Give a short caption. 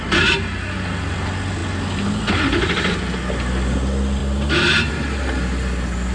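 Ultra4 race car's engine running with the car stopped, the revs rising and falling again and again, with scattered knocks and clunks.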